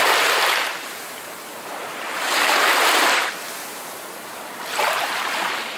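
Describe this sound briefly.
Ocean surf.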